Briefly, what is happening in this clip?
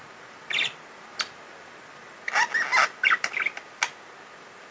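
Grey budgerigar chattering in four bursts of warbling chirps and squawks.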